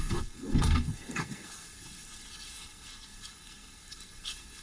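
A few dull thuds and one sharp knock within the first second and a half, as the handheld camera is moved against nearby surfaces, then only faint room noise with small ticks.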